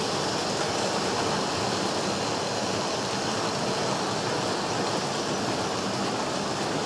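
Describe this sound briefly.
Several model trains running at once on a model railway layout: a steady, even rolling whir of motors and wheels on the track.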